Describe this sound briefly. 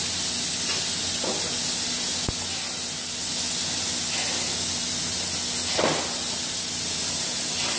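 DR-T300 hot air welding machine running, its hot-air nozzle giving a steady, loud high hiss.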